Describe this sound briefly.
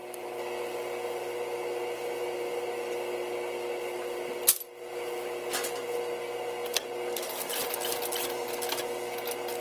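A sewing machine stitching through folded suede leather, running with a steady hum and a rapid clatter from the needle.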